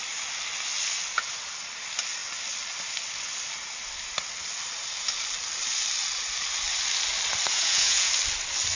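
Potatoes, mushrooms, onion and meat sizzling steadily in a sadj pan over a campfire, with a few sharp clicks and, in the second half, soft low knocks of stirring.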